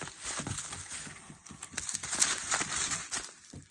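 Plastic packaging rustling and crinkling as items are handled and unwrapped, with irregular small crackles and taps, dying away near the end.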